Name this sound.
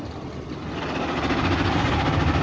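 race car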